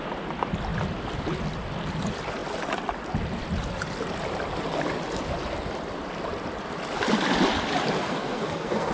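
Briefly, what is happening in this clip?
Seawater washing and swirling around rocks at the wader's feet, with wind buffeting the microphone.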